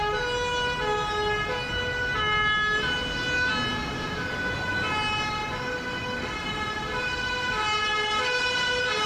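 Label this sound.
fire engine siren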